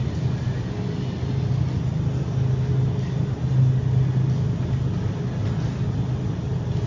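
Steady low hum of grocery-store refrigeration and ventilation machinery, with a short high chirp near the end.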